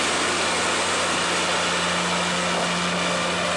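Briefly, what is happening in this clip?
Cummins LT10 six-cylinder diesel engine of a 1993 Ford Versatile 846 four-wheel-drive tractor running steadily.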